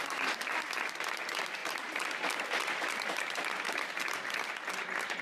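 A crowd applauding, a dense steady clapping of many hands.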